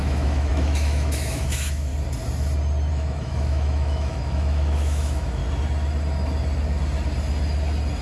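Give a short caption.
A train running.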